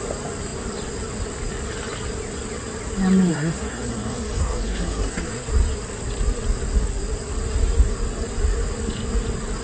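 Honeybees buzzing in a steady hum around an open Langstroth hive during an inspection, with some low rumbling partway through.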